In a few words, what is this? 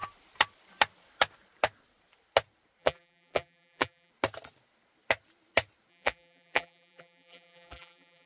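striking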